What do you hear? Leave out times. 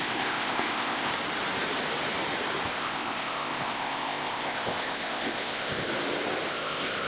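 A steady rushing hiss that slowly grows louder.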